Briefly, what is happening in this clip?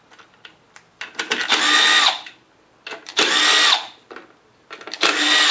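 Milwaukee cordless power driver spinning out the 7mm bolts on a Kohler V-twin's plastic grass screen. The motor whines in about five short runs.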